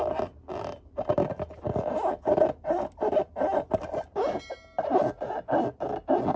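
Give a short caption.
Hands rubbing and squeezing filled latex balloons, the rubber squeaking and scraping in quick repeated strokes.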